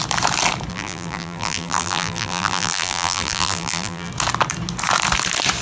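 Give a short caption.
Plastic packaging crinkling and rustling as a bubble mailer is slit open and a phone case is worked out of its plastic sleeve.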